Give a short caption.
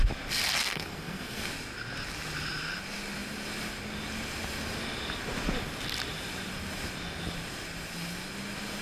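Jet ski engine running, its pitch rising and falling with the throttle, over water spray and wind on the microphone.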